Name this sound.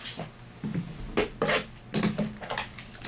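plastic wrapper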